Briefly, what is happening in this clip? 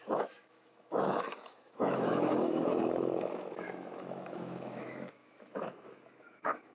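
Toro Power Clear e21 60-volt battery snow blower.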